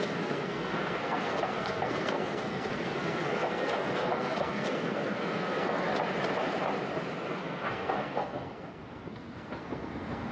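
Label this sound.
diesel train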